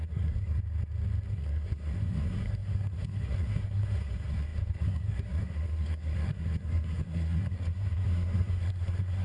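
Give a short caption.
Rally car's engine heard from inside the cabin, driven hard.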